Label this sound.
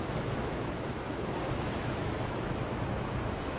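surf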